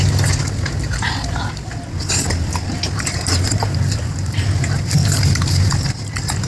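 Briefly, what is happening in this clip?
Eating by hand from a banana leaf: fingers squishing and mixing rice, with wet chewing and lip-smacking, over a low steady rumble.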